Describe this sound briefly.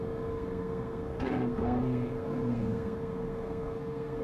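Steady hiss with a constant mid-pitched hum running underneath, the noise floor of the recording.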